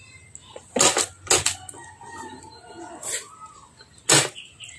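Close-miked eating sounds: sharp mouth smacks and clicks while chewing rice and pork eaten by hand. There are four of them, two about a second in, a softer one past three seconds, and the loudest a little past four seconds.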